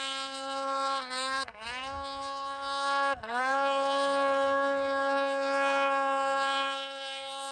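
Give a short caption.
Snowmobile engine revving hard while the sled ploughs through deep powder. It holds a high, steady pitch for long stretches, and the pitch dips briefly several times and climbs back up as the throttle eases and opens again.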